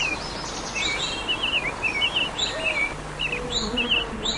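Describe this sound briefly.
Forest soundscape: many small birds chirping and calling in quick succession over a steady background hiss.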